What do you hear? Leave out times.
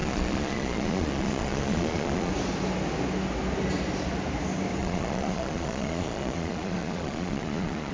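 Kolkata Metro train running alongside an underground platform.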